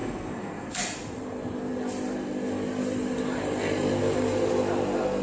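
A vehicle engine droning past, swelling in the middle and fading, with one sharp click about half a second in.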